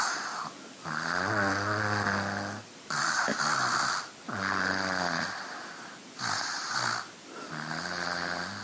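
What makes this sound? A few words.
snoring child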